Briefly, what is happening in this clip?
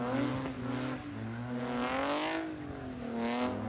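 Drift car engine running hard, its pitch swinging up and down with the throttle.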